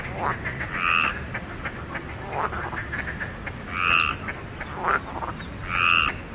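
Frogs calling: three short, buzzy croaks about two seconds apart, with quick downward-sliding chirps between them.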